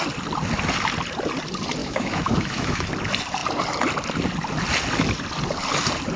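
Kayak paddle strokes splashing into choppy sea water and spray at the bow as the kayak is driven forward hard, with wind rushing over the microphone. The sound comes in uneven surges of splashing over a steady wind noise.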